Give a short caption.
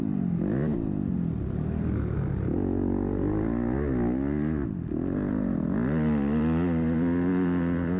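Yamaha motocross bike engine revving hard at race pace.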